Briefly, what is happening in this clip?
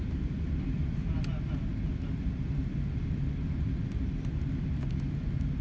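Cabin noise of an Airbus A380-800 rolling on the ground after landing: a steady low rumble from the engines and airframe.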